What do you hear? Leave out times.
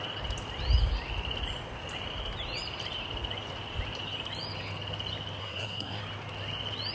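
Gentle rain with a steady outdoor chorus of small calling animals.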